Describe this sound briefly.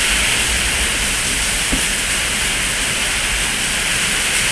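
Heavy hurricane rain and gusting wind: a steady, loud hiss that swells now and then with the gusts.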